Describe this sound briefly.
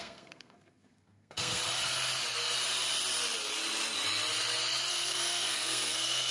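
Angle grinder with a wire cup brush running steadily against a steel scissor blade.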